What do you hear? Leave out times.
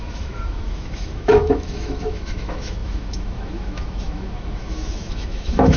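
Tabletop handling noises: a few light knocks of the wooden cane shaft being set down.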